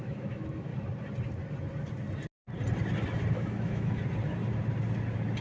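Semi-truck driving at highway speed, heard from inside the cab: a steady low engine drone over road and tyre noise. The sound cuts out completely for a moment about two seconds in, then returns a little louder.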